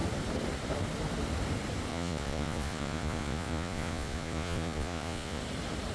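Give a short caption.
Strong wind buffeting the microphone over the steady wash of rough surf breaking on the beach.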